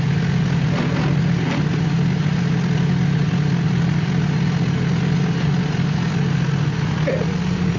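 Small ATV engine idling steadily.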